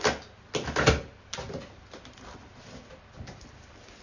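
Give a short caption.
Box cutter slitting the packing tape on a large cardboard box.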